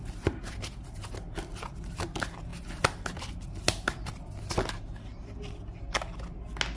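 A deck of oracle cards being shuffled and flicked through by hand: a run of irregular papery clicks and snaps as the card edges slip past each other, with a couple of sharper snaps about three and four seconds in.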